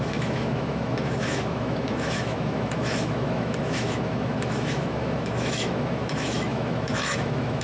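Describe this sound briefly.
Flat hand file rasping across metal in many short strokes at an uneven pace, filing down the tops of soft rivets.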